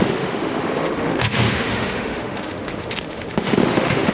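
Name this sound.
fireworks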